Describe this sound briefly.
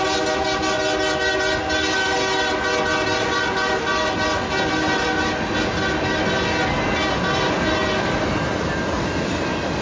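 Diesel freight locomotive approaching a grade crossing, its engine rumble building.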